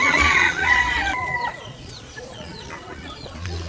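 A rooster crowing, a loud drawn-out call that stops abruptly about one and a half seconds in. Fainter short chirps of small birds follow.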